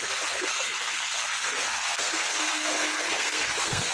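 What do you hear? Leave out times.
Floodwater running with a steady, even hiss.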